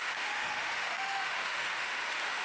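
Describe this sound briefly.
Large audience applauding at length, a dense wash of clapping that slowly thins.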